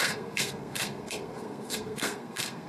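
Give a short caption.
A deck of oracle cards being shuffled by hand.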